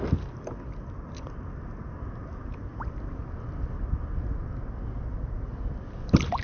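Water sloshing around a hand holding a largemouth bass in the shallows, with a sharp splash near the end as the released fish kicks away.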